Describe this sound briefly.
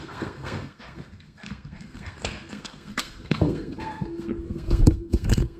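Labrador Retriever puppy moving about right at the camera: a run of clicks, scrapes and rustles from its paws and body.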